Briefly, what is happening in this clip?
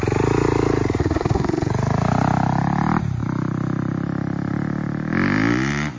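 Yamaha YZ250F four-stroke single-cylinder dirt bike engine revving as the bike pulls away and accelerates.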